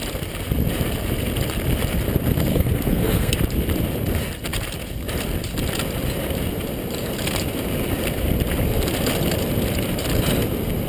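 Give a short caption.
Wind buffeting a helmet-mounted camera's microphone on a fast downhill mountain-bike run, with the knobby tyres rolling and crunching over loose rock and gravel and the bike rattling over bumps.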